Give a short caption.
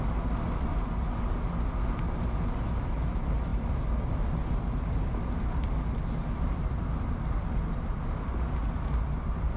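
Steady low rumble of riding noise, wind on the camera microphone and road noise, while riding an early-1970s Peugeot UJ-10 ten-speed bicycle. It holds level throughout, with only a few faint ticks.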